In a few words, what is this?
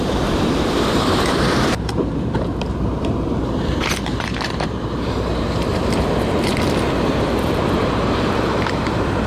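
tackle box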